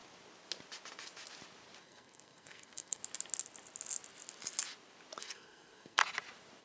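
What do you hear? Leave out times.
Plastic pry tool working into the edge of a Nexus 7 tablet to pry its glued glass loose from the frame.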